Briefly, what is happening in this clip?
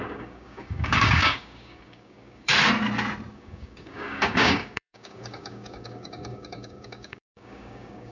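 Kitchen handling noises: a metal griddle pan clattering and scraping as it is put into an electric oven.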